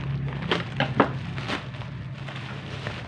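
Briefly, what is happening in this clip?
Black plastic bag wrapping crinkling and crackling as it is pulled open and unwrapped by hand, with a dozen or so sharp crackles.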